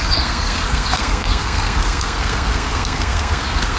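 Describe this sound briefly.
Forest ambience: a steady hiss over a low rumble.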